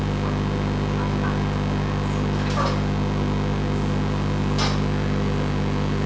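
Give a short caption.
Steady low electrical hum throughout.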